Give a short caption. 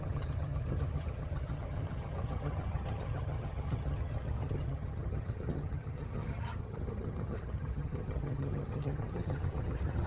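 Diesel tractor engine running steadily as it pulls a steel-wheeled grain drill across a seedbed, growing louder and softer as the tractor comes near and moves off, with a few light clicks from the drill.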